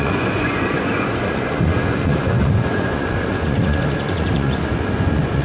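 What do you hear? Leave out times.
A regional electric train passes.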